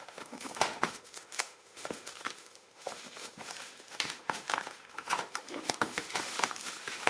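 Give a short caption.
Plastic shrink wrap being torn and peeled off a Blu-ray case.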